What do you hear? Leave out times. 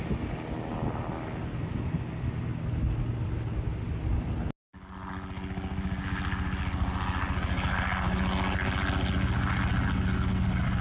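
Crop-spraying helicopter flying low nearby, its engine and rotor running steadily.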